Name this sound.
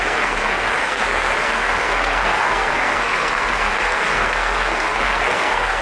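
applause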